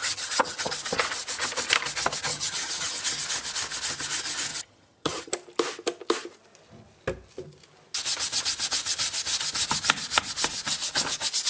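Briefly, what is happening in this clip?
A hand-held scrubber scrubbing the dirty plastic housing shell of a cordless angle grinder in quick back-and-forth strokes. The scrubbing comes in several long bouts with short pauses between them.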